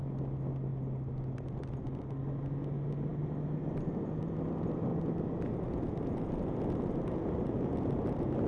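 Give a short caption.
Honda CBR1100XX Blackbird motorcycle cruising at road speed: a steady rush of wind on the microphone of the bike-mounted camera.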